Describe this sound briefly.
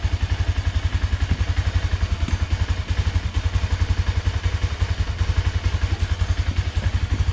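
Honda Dominator 250's single-cylinder engine idling steadily with a rapid, even low pulse.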